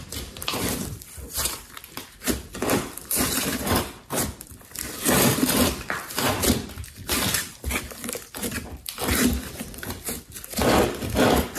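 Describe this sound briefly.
Hands squeezing, stretching and folding a big mass of glossy slime mixed with clay and glitter.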